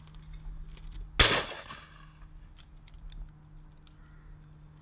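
A single shot from a 16-gauge Longthorne Hesketh Deluxe shotgun firing a 21-gram cartridge, about one and a half seconds in, with a short echo trailing off after it.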